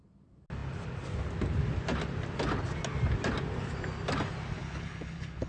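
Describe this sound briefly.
Sharp mechanical clicks inside a car, over a low steady hum.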